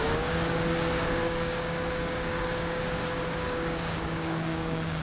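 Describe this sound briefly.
Onboard sound of an 800mm RC Corsair in flight.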